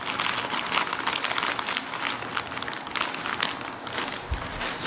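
Rustling and light clicking of small furniture-assembly hardware pieces being handled and sorted out of their packaging, with a soft thump near the end.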